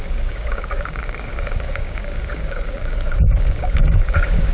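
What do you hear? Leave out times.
Underwater sound of the sea.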